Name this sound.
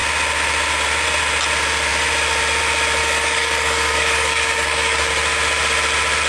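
tractor engine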